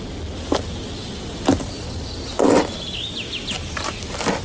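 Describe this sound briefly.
Countryside ambience: birds chirping in several short, quick trills over a steady background hiss, with scattered clicks.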